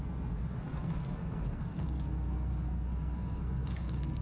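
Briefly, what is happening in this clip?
Excavator's diesel engine running steadily as heard from the cab, with the hydraulics working the boom and bucket, cold and slow to respond.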